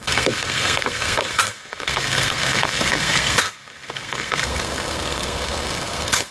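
Hatsan Model 95 spring-piston air rifle firing: two sharp shots about three seconds apart, the louder one about halfway through and the other near the end, with lighter clicks and handling noises before them.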